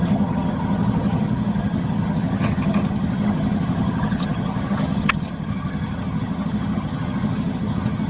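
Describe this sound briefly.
An engine running steadily with a low, even throb that slowly grows quieter.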